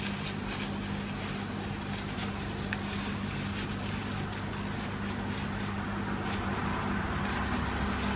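A steady low hum with an even hiss over it, with no clear event standing out.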